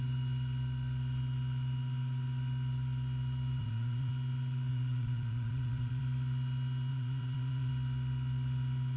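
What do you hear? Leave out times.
MD500 helicopter running on the ground with its rotor turning, heard from inside the cabin. A loud steady hum carries a fainter high whine from the turbine, with a low pulsing underneath; the pitch does not change.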